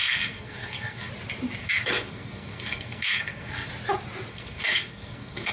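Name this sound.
clinking objects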